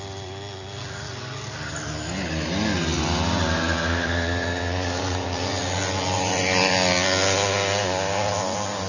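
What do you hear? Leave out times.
Small two-stroke moped engines running at high revs, their pitch rising and falling with the throttle.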